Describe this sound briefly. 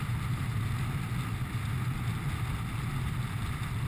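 Wind rushing over a helmet-mounted camera under an open parachute canopy: a steady low rumble.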